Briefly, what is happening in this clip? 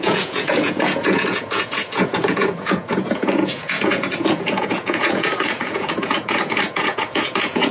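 Rapid metallic clicking and rattling as a wing nut is spun by hand onto the threaded rod of a stainless-steel rotisserie fork, with the parts knocking against a granite countertop.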